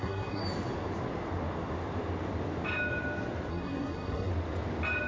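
Steady low rumble of a train at a railway station, with a short high squeal of two notes together about two and a half seconds in and again twice near the end.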